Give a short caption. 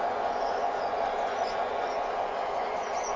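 MTH O-scale model trains running.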